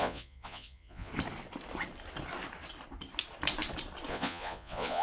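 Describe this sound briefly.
Close-miked scratching and rubbing on a fabric backpack: a run of short, irregular rasping strokes with brief pauses between them.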